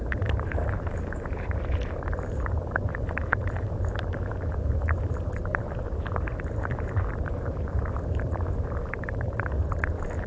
Soundscapes > Nature
Underwater - seashore
Underwater during low tide, in France
field-recording, ocean, shore, underwater, seaside, sea